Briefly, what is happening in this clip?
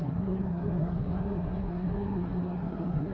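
A 2002 Porsche 911 Turbo's twin-turbo flat-six engine pulling hard on a track lap, heard from inside the car with road noise; the engine note holds steady for a long stretch.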